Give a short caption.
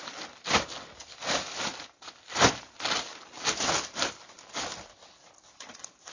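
Woven plastic bag rustling and crinkling as it is handled and filled.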